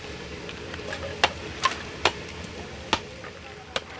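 Cow or buffalo horns knocked against an upright perforated tube to loosen and separate the bone core from the horn sheath: five sharp knocks, irregularly spaced from under half a second to about a second apart.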